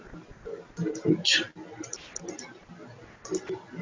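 A few faint computer mouse clicks, with a brief louder hiss about one and a half seconds in.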